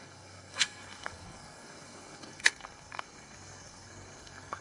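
A few sharp clicks and knocks, the loudest two about half a second in and just under two and a half seconds in, over steady outdoor background hiss with a faint high-pitched whine.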